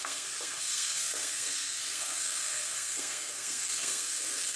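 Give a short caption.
Chopped tomatoes sizzling as they fry in hot oil and spice masala in a nonstick frying pan, stirred with a wooden spatula.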